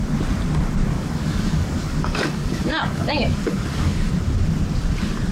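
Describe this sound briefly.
Wind rumbling on the microphone, with faint distant voices and a few small clicks.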